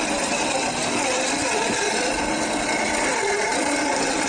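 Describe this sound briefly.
Radio-controlled rock crawler's 550 brushed electric motor and gear drivetrain whining as it crawls over rock, the pitch rising and falling with the throttle.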